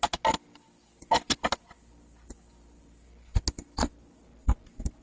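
About a dozen short clicks and taps in small clusters, the sharpest about three and a half seconds in, as an LP is laid on the platter of a Marantz 6100 belt-drive turntable and the turntable is handled.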